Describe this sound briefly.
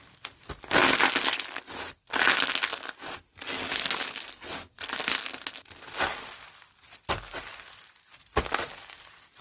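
A glue-based slime being squished, pressed and stretched by hand, making a continuous run of irregular wet, crackly squishes and snaps.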